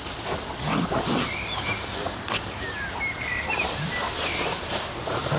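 Two dogs, a young Kuvasz and a smaller black dog, play-wrestling in tall grass: short, irregular growls and grunts over rustling grass.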